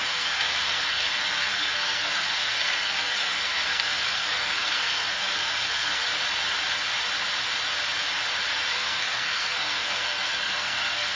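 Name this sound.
spray nozzle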